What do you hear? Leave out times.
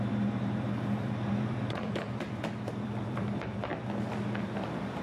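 Steady low machine hum with two held low tones under a rushing noise.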